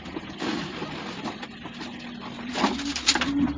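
A bird cooing, a low wavering call that repeats, mostly in the second half. Over it come a few sharp clicks and taps from a steel mesh grille being pressed into a plastic car bumper, with the loudest a little after three seconds in.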